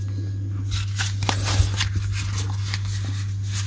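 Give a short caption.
Baseball cards being flipped through by hand, one after another.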